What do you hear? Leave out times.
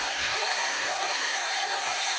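Wahl professional electric pet clippers buzzing steadily while shaving a long-haired Persian cat's coat. The pitch dips slightly again and again as the blade works through the fur.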